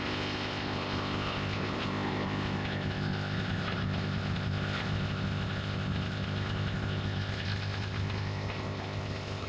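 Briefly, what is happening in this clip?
Ford 8N's four-cylinder flathead engine running steadily as the tractor drives off at low speed.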